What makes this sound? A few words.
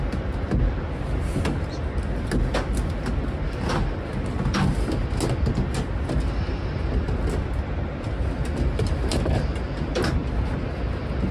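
wire cutters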